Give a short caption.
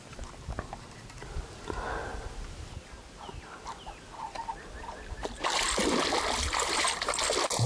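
Footsteps crunching through dry leaves and brush.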